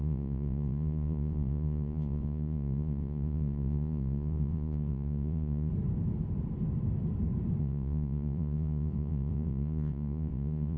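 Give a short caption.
Steady low roar of engine and air noise inside the cabin of an Airbus A350-900 airliner.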